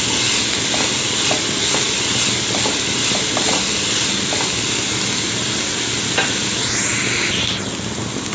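Chopped vegetables (cabbage, carrot, capsicum, beans) sizzling as they are sautéed in hot oil in a nonstick pan, with a steady hiss and light scattered ticks from the stirring; the sizzle gets a little quieter about seven and a half seconds in.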